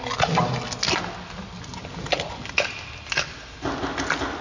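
Giant panda eating a crumbly panda cake, biting and chewing with about six sharp, irregular crunches.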